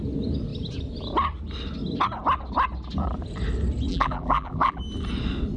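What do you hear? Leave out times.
Small Maltese bichon barking over and over in sharp, high barks, often in quick runs: aggressive barking at a larger dog.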